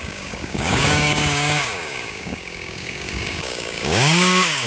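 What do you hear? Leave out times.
Chainsaw revving.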